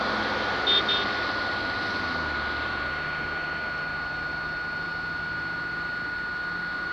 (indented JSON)
{
  "title": "Taczaka, Szczecin, Poland",
  "date": "2010-11-21 16:30:00",
  "description": "At the pedestrian crossing.",
  "latitude": "53.43",
  "longitude": "14.50",
  "altitude": "22",
  "timezone": "Europe/Warsaw"
}